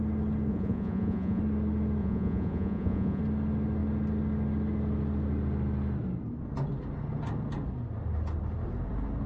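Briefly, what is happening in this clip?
Caterpillar 988 wheel loader's diesel engine running steadily under load as the loader moves.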